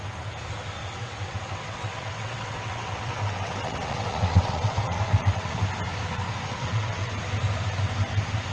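OO gauge model train of tank wagons running past on the track, a steady rumble of wheels and motor with a fast low pulsing, growing louder about three and a half seconds in as the wagons pass close.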